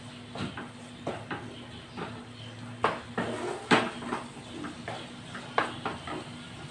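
Wooden spatula stirring cooked minced meat in a pan, scraping across the pan and knocking against it at irregular intervals, with a few sharper knocks.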